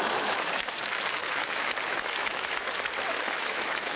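A large audience applauding steadily, a dense even clapping in response to a joke's punchline.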